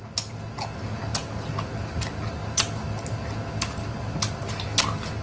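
Close-miked eating of cantaloupe: scattered soft wet clicks and smacks from chewing, at irregular intervals about once or twice a second, over a faint steady low hum.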